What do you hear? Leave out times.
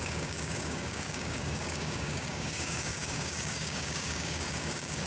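Food frying in hot oil.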